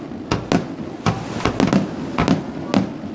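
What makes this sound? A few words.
fireworks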